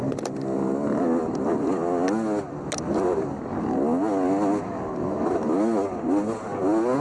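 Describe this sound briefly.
Motorcycle engine revving up and down repeatedly as it is ridden.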